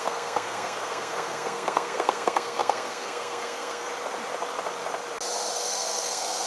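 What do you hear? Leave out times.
Large-scale model train running past on the track, its wagon wheels clicking and rumbling over the rails, louder as it passes close.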